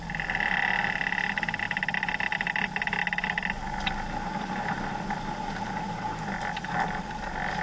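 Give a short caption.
Off-road vehicle's engine running at low speed, muffled through the hood-mounted camera.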